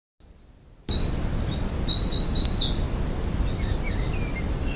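Songbird singing: a quick run of high, sweeping notes starting about a second in, then softer chirps, over a steady low outdoor background noise.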